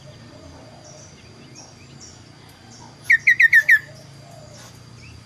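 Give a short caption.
Chestnut-capped babbler (kaso-kaso) singing.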